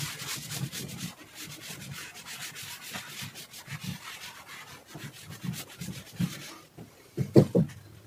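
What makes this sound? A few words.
chalkboard eraser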